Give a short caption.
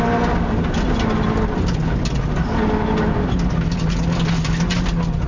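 Vauxhall Corsa 1600 rally car's 1.6-litre four-cylinder engine pulling hard through the gears, heard inside the cabin, its note rising and dropping as it shifts. Gravel and stones clatter against the underside in sharp clicks.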